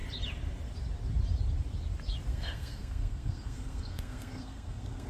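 A few faint, short bird chirps, scattered and irregular, over a steady low outdoor rumble.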